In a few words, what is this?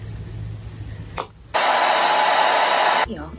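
noise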